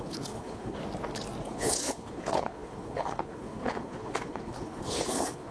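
Close-miked eating sounds: a person biting and chewing food taken from a spicy broth, with irregular sharp mouth clicks and smacks and a couple of longer hissy bursts, one about one and a half seconds in and one near the end.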